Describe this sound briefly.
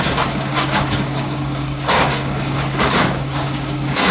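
Truck engine running steadily at a standstill with a low, even hum, with scattered knocks and clatter over it.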